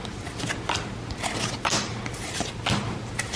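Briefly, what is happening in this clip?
Pokémon trading cards being handled and flipped through one at a time.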